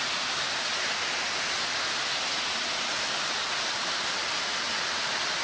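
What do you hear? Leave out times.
Heavy downpour of rain, a steady hiss.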